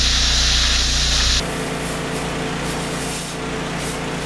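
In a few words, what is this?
plasma cutter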